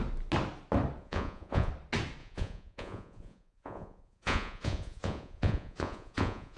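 Hard-soled shoes walking on a wooden floor: steady footsteps at about two and a half a second, each a sharp knock. The steps pause briefly about three and a half seconds in, then carry on.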